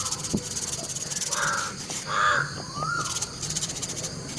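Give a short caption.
Sandpaper rubbing by hand on the dried white coating of a bottle pot: spells of dry rasping strokes that stop and start.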